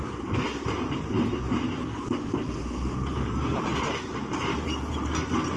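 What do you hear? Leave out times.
Komatsu crawler bulldozer's diesel engine working under load, its note shifting up and down a few times, with steel tracks clanking and rattling over rocky ground.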